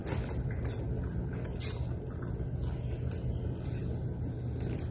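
Pancit noodles being eaten close to the microphone: wet chewing and slurping, with a few short sharp crackles scattered through, over a steady low hum.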